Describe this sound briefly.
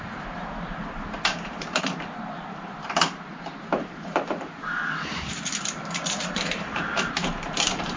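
Ratchet wrench clicking as it tightens the small nut that holds a motorcycle's rear brake fluid reservoir to its bracket. A few scattered clicks come first.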